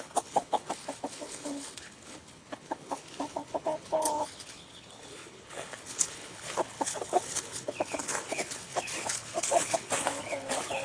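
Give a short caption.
Chickens clucking in repeated short runs of calls.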